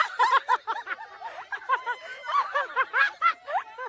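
High-pitched laughter from the onlookers, a quick run of short repeated ha-ha sounds, several a second, with a brief rising shout near the end.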